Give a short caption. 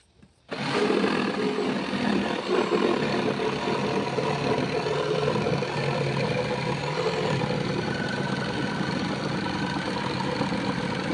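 Corded electric jigsaw sawing through a wooden board. It runs in four stretches.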